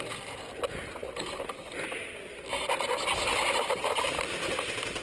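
Airsoft electric guns firing in rapid clicking bursts, densest from about two and a half seconds in, after a few single sharp clicks.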